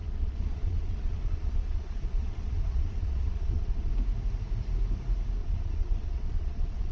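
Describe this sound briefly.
Steady low rumble of a car driving along beach sand, heard from inside the moving car.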